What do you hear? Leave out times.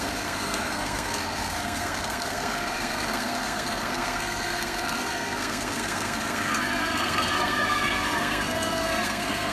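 Aquarium pump running with a steady hum, with air bubbling in the tank.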